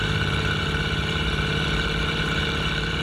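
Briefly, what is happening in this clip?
International Harvester 1455 tractor's six-cylinder diesel running steadily on the road, heard from the hood close to the vertical exhaust stack.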